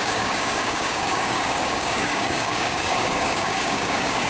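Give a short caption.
Horizontal band sawmill running and cutting through a log: a steady high hiss of the band blade in the wood over the machine's mechanical hum. The sound changes abruptly in level and tone a few times.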